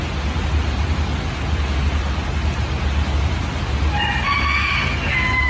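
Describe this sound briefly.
Steady rain falling over a low rumble.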